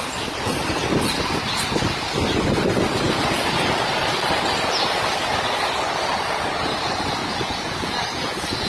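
Wind buffeting the camera microphone, low rumbling gusts in the first few seconds, then a steady noisy hiss.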